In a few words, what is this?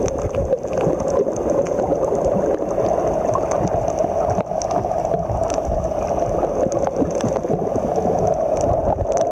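water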